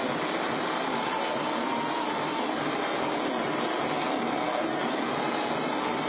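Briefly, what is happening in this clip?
Continuous harsh wall of amplified noise from a live experimental noise performance, dense and unbroken at an even, loud level, with a faint steady hum of tones under the roar.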